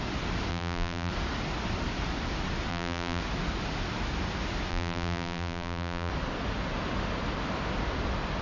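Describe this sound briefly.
Stevens Creek rushing down a rocky cascade.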